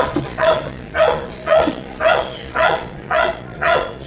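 A dog barking over and over, eight barks at an even pace of about two a second.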